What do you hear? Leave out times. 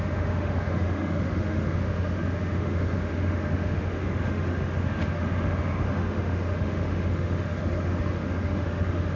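Steady hum of the electric blower fans that keep the lawn inflatables inflated, with a faint constant whine over it.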